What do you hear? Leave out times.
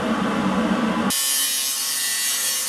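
Metalworking power-tool sounds in several short clips joined abruptly.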